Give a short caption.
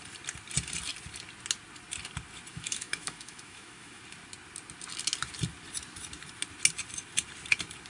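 Small plastic clicks, taps and handling noise from the parts of a GHD Platinum hair straightener arm being worked back together by hand.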